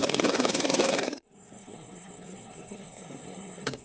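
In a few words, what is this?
electric motor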